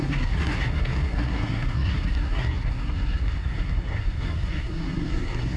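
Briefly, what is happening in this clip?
Motorcycle engine running under way, its pitch rising repeatedly as it accelerates and dropping back at gear changes, with steady wind and road noise.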